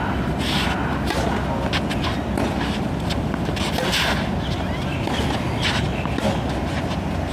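Tennis balls struck by a racket and bouncing on the court during a baseline rally: a sharp pop every second or so, with a brief swish of the racket or scuffing shoes, over steady background noise.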